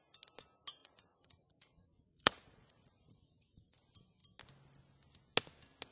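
Irregular sharp knocks and clicks, the loudest about two seconds in, over a faint hiss, with a low hum coming in about two-thirds of the way through.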